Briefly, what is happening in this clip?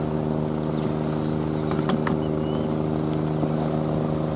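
Steady low engine hum holding several even tones, with a few faint clicks.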